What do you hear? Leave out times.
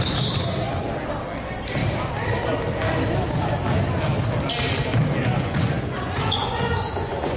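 Basketball bouncing on a hardwood gym floor during play, over the voices of spectators and players.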